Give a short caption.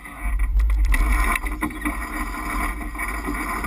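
Water rushing along a sailboat's hull and wind buffeting the microphone while the boat sails.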